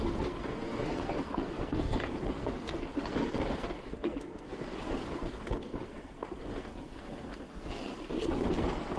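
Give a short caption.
Electric mountain bike riding fast down a dirt forest trail: tyres rolling and skidding over dirt and roots, the bike rattling and knocking over bumps, with wind on the microphone.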